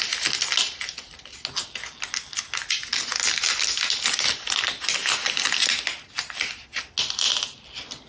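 Small clear plastic parts bag crinkling as it is opened and handled and small M2 screws are picked out of it: quick light crackles and clicks, thinning out near the end.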